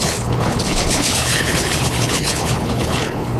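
Small dry seeds poured into a glass bowl, a grainy rushing rattle lasting about three seconds, over a low steady hum.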